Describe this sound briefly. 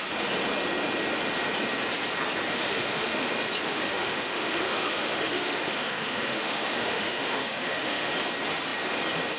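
Union Pacific merchandise freight train's cars rolling past a grade crossing, a steady, continuous rumble and rattle of steel wheels on rail with a strong high hiss.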